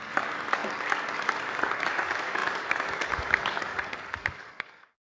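Congregation applauding: dense clapping that thins out toward the end and cuts off suddenly about five seconds in.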